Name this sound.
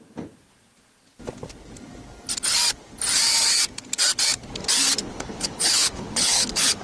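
drill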